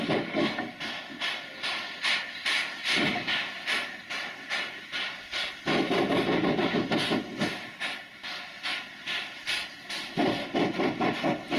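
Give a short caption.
JS class 2-8-2 steam locomotive struggling to get moving from a standstill.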